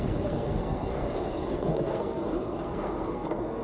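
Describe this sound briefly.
Wind buffeting the microphone, with road noise, as a Yamaha Crosscore RC e-bike rides along a concrete street at about 23 mph. It is a steady, gusty rush, strongest in the low range.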